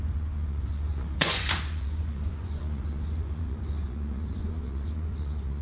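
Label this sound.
air rifle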